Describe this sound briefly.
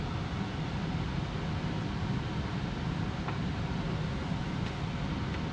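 Pedal-controlled Baileigh bead roller running steadily with a low hum, slowly feeding a 16-gauge aluminum panel through its dies to roll a joggle step around a corner.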